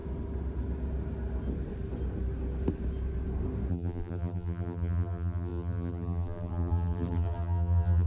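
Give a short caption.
Road vehicle heard from inside its cabin while driving.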